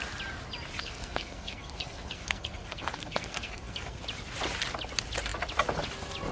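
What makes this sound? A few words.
bird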